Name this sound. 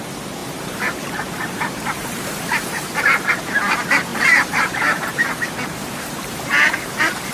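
duck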